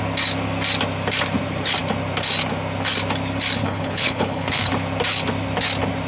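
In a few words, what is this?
ratchet wrench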